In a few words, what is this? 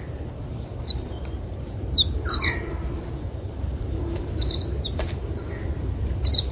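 insects, birds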